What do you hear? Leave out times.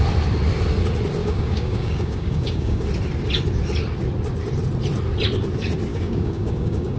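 Pencil sketching on paper: short, scratchy strokes coming in irregular bursts over a steady low background hum.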